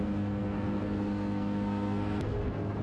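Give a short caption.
Mercury EFI FourStroke outboard motor running steadily at cruising speed, driving a small aluminium boat, with water rushing along the hull.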